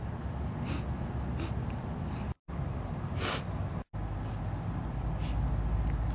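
A person sniffing the air repeatedly: a series of short noisy sniffs, the loudest about halfway through, over wind rumbling on the microphone.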